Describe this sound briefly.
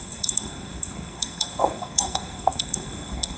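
Popping candy crackling in the mouth.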